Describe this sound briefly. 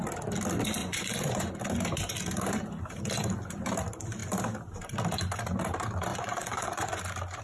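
Beyblade spinning top whirring and rattling in a red plastic stadium dish, with many small clicks as it knocks and scrapes across the plastic. It grows steadily quieter as the spin runs down.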